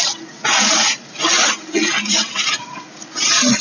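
Clear plastic bags full of jigsaw puzzle pieces being picked up and shuffled across a table, crinkling in several short bursts as the loose pieces shift inside.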